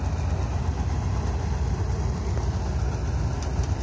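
Engine-driven mustard and kalai threshing machine running steadily. A continuous low engine drone mixes with the threshing noise and a few faint ticks.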